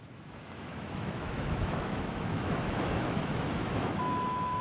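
A steady rushing noise like surf or wind, swelling up over the first second or two: background noise laid over the soundtrack to cover copyrighted audio. About four seconds in, a steady high beep tone joins it and holds for about a second.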